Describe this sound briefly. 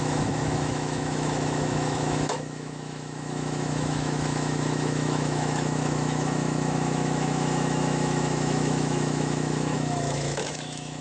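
Ryetec Eco 80 log splitter's 6.5 hp petrol engine running steadily.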